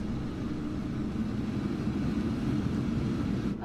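Steady low roar of a commercial kitchen's gas burners and exhaust ventilation, running at high flame under a wok and a charbroiler.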